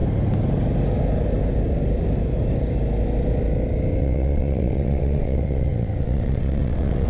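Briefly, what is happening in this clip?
2014 Honda CRF250L's single-cylinder four-stroke engine running under way.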